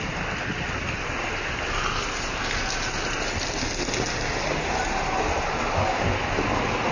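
Heavy rain falling steadily: a dense, even wash of rain pouring onto a covered walkway and splashing on wet paving. A brief high-pitched squeak right at the end.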